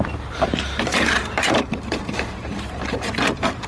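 Saw blades and their plastic packaging being handled in a plastic tool case: a string of clicks, rattles and crinkles over a steady low hum.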